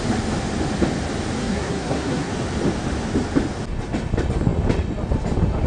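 Goa Express passenger train running on the track, heard from an open coach door: a steady low rumble with irregular knocks from the wheels and coaches.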